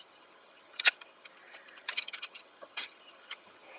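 Sharp metallic clicks from handling a Taurus G2C 9 mm pistol while loading a single round: three distinct clicks about a second apart, with fainter ticks between them.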